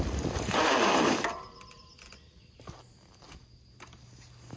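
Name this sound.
bicycle tire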